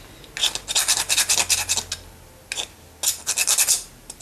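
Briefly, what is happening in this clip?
Hand file rasping across a small damaged metal nut in repeated strokes, in runs broken by short pauses; the nut's flats are being filed down so a socket will fit on it.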